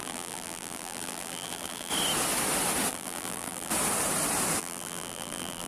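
Sea surf breaking and washing up the beach, a steady rushing noise.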